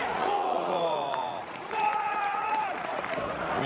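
Football stadium crowd: supporters shouting and chanting in the stands, with several voices sliding down in pitch and then a long held shout.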